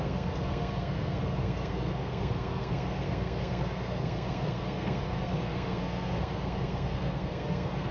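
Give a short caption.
Steady drone of a Freightliner semi-truck's diesel engine and road noise, heard from inside the cab while driving at a constant speed.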